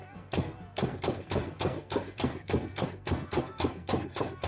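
Spyder Victor semi-automatic paintball gun firing nylon riot balls in rapid succession, about four to five sharp shots a second, after a brief pause at the start.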